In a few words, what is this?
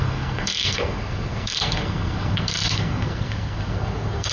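ratchet wrench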